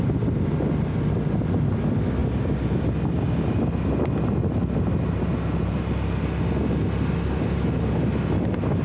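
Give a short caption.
Side-by-side UTV's engine running steadily while driving, with wind buffeting the microphone.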